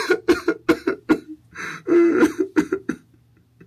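A man's voice in a run of short, breathy outbursts, about a dozen in three seconds with one longer burst near the middle, stopping a little after three seconds.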